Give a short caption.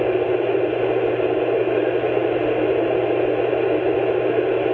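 Steady hiss with a low hum under it: the background noise of the narration's recording, unchanging and without any distinct events.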